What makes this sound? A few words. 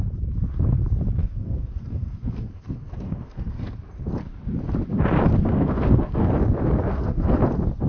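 horse hooves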